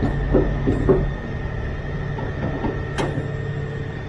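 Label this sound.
car engine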